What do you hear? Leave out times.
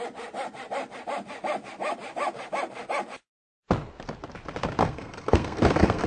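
Hand saw cutting wood: a few uneven first strokes.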